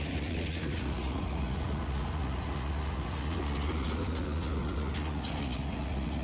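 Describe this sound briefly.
Komatsu crawler bulldozer's diesel engine running steadily under load as it tows a stuck truck free, a constant low drone.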